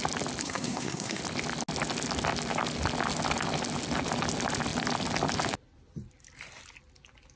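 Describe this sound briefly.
Pot of chicken and bok choy broth bubbling at a boil.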